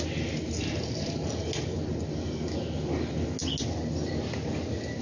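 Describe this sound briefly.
Scattered sharp clicks and crackles of a clear PET plastic sheet and adhesive tape being handled around a drinking glass, about ten in all.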